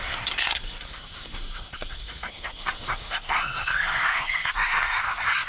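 A dog pants rapidly close by. Loud noisy bursts come right at the start and again about a second later. From about three seconds in, high, wavering canine yelps and whines follow one another.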